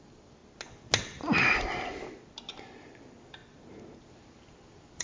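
A few light metal clicks as an offset screwdriver works a stuck screw out of the motorcycle engine case, with a short breathy sound about one and a half seconds in.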